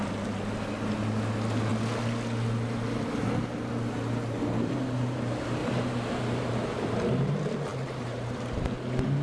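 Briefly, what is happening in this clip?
Outboard boat motors running under throttle, their hum shifting in pitch as the boats work through the waves, over the steady rush of surf and churning wake water.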